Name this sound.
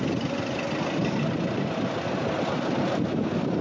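bus engine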